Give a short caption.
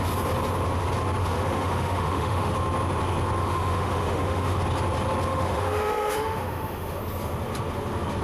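Cab interior of an EMD GT46MAC (WDG4D) diesel locomotive on the move: its 16-cylinder two-stroke turbocharged 710 engine and wheels make a steady loud rumble.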